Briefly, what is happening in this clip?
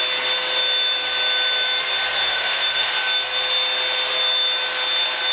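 Revlon One-Step hot-air brush running steadily while drying hair: an even rush of blown air with a steady motor whine.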